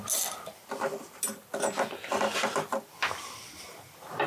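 Scattered clicks and clinks of hand tools on metal, a ratchet and a spanner working the fuel tank's mounting bolts on a moped. The clicks come close together early on and thin out to a few faint ones near the end.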